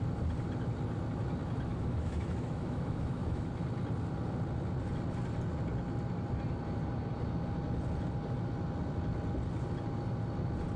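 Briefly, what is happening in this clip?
Detroit Diesel Series 50 inline-four diesel engine of a NovaBus RTS-06 transit bus, heard from inside the bus. It runs steadily at an unchanging pitch, with a steady high whine over the heavy rumble.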